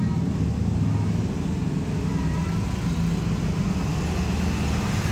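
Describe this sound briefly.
Steady low rumble of a motor vehicle engine running, unbroken and even in level.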